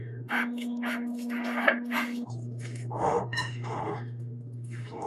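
Wet, squelching clicks and squishes of a wooden spoon stirring a thick creamy mixture of ham, sausage and cheese in a glass bowl, over a steady low hum.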